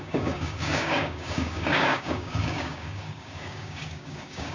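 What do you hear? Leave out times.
Heavily foamed sponge, soaked in cleaner, dish soap and soapy water, squeezed by hand: several wet, squelching squishes of foam and liquid.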